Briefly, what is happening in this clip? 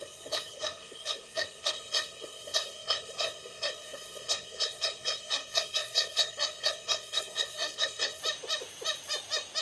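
Two lesser bushbabies (Galago moholi) giving loud aggression calls at each other.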